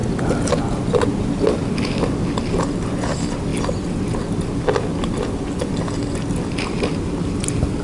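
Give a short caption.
A person eating crisp food close to the microphone: irregular crunching bites and chewing, with scattered small clicks.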